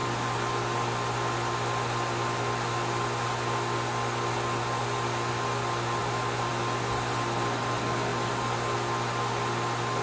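Steady machine hum: a low, unchanging drone with a faint hiss over it.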